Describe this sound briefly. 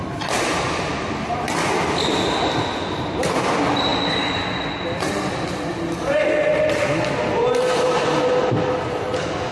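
Badminton rackets striking a shuttlecock in a doubles rally.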